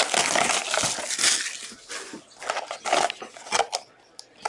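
Plastic shrink-wrap crinkling and tearing as it is stripped off a trading-card box, then the cardboard box being pried open. The rustle is dense for the first couple of seconds, then thins to short crackles and clicks.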